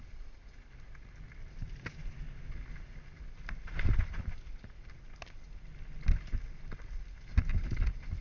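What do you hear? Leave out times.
Mountain bike descending a dirt singletrack at speed: tyres rumbling steadily over the ground, with frequent sharp knocks and rattles as the bike hits bumps.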